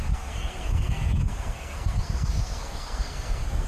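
Low, irregular rumbling and thumps on the microphone, with a few short, high bird chirps.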